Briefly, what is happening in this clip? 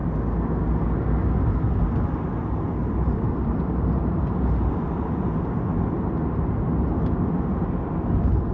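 Steady low rumble of a car being driven: engine and tyre noise on the road.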